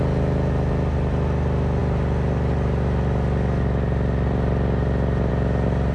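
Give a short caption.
2018 Yamaha MT-07's 689 cc parallel-twin engine running through an Akrapovic carbon Racing Line full exhaust with the dB killer removed, cruising at steady part throttle in third gear.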